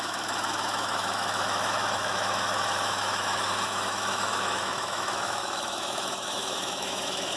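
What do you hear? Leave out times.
Case International 495 tractor's diesel engine running steadily.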